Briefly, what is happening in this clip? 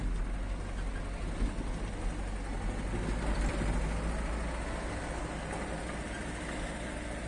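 Vehicle driving on a rough gravel road: steady engine and road rumble.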